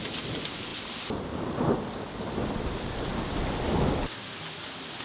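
Heavy thunderstorm rain pouring down with thunder rumbling. The rumble stops abruptly about three and a half seconds in, leaving the steady hiss of the rain.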